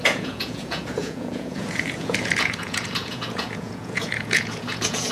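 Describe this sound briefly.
A cat pawing and mouthing a plastic treat-dispensing mouse toy on carpet: scattered clicks and short rattles of the dry cat treats inside it.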